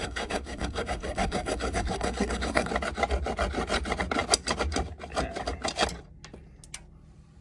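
Small hacksaw cutting through the inner conductor of LDF4-50 coax cable, working against a measuring guide so the conductor is cut square at the right height. It makes quick back-and-forth strokes, several a second, that stop about five and a half seconds in once the conductor is cut through.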